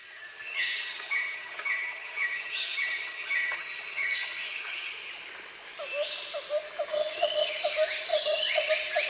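Outdoor birdsong chorus over a steady high insect buzz: many short whistled and falling notes from several birds. From about halfway through, a lower note repeats about four times a second for several seconds.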